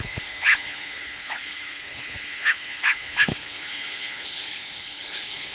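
Small puppy yapping: about six short, high yaps in the first three and a half seconds, over a steady mechanical hum.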